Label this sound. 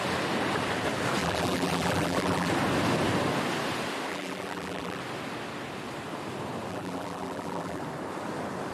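ocean waves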